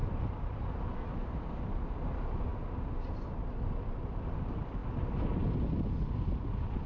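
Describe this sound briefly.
Steady wind buffeting the microphone, a dense low rumble, as the camera moves through open ground.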